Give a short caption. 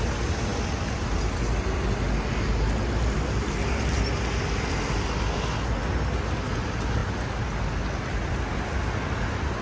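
Steady city street traffic noise: a constant rumble of road vehicles with no single event standing out.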